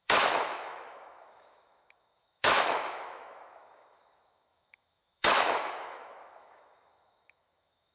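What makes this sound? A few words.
pistol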